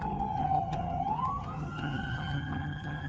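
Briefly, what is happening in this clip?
Ambulance siren in a slow wail: in each cycle the pitch climbs quickly, holds briefly.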